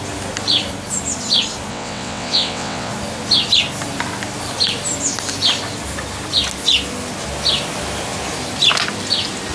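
Small garden songbird giving short, high, downward-sliding chirps, about one a second, some in quick pairs.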